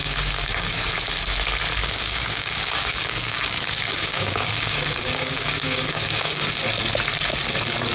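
Small whole fish frying in hot oil in a pan: a steady sizzle with scattered crackles and pops, one sharper pop about two and a half seconds in.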